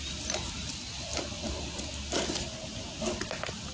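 Redcat Gen7 RC rock crawler clambering over rocks: scattered sharp clicks and knocks as its tyres and chassis strike stone, the two loudest in quick succession about three and a half seconds in, over a faint steady low rumble.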